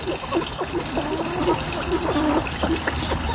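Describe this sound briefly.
Water trickling steadily into a duck pond.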